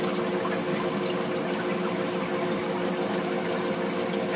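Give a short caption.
Steady aquarium water noise: air-stone bubble streams and filter water bubbling, with a constant hum underneath.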